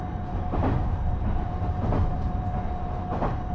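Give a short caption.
Running sound of a JR East E129-series electric train, motor car KuMoHa E128-114, at speed. A steady rumble carries a constant whine.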